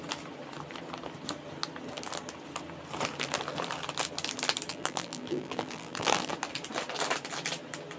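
Crinkling of a plastic Oishi Pillows snack wrapper as it is handled and pulled open, an irregular crackle that gets busier about three seconds in.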